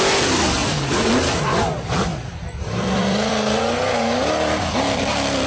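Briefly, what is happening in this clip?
V8 engine of a tube-frame off-road buggy revving hard, its pitch rising and falling over and over under full throttle.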